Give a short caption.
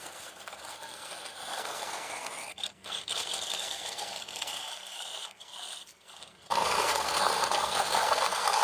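Plastic toy car wheels rolling and scraping on a rough concrete ledge as the car is pushed by hand.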